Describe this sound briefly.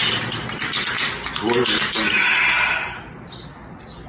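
Spray paint can being shaken, its mixing ball rattling in quick irregular clicks.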